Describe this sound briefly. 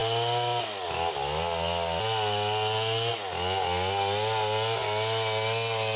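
Chainsaw cutting into the trunk of a large tree: the engine revs high under load in three long bursts, dropping back to a low idle between them.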